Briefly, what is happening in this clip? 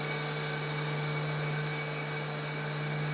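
Universal testing machine loading an M48×3 bolt in tension.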